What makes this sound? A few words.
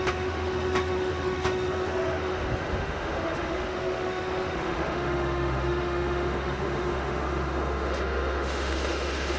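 concrete mixer truck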